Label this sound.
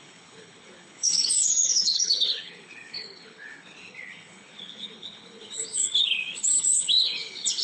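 bird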